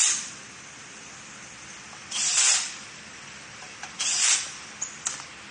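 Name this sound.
cordless drill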